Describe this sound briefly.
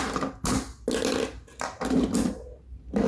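Crenova plastic magnetic building tiles clicking as they snap together and clattering against a wooden table, in many quick irregular clicks and knocks.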